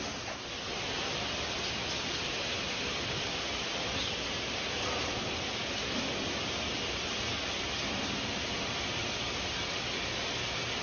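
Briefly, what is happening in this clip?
Steady, loud hiss of factory machinery on an automated can-loading retort line.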